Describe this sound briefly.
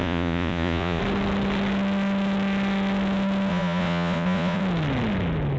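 Electric motor and propeller of a Carbon-Z Yak 54 RC aerobatic plane, heard from a camera on its nose.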